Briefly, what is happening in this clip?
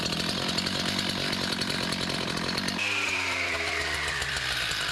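Stihl TS 400 two-stroke cut-off saw running at high revs.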